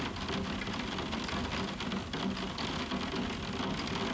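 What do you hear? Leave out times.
Moderate summer rain falling on a roof window: a steady, dense patter of individual drops hitting the pane, without thunder.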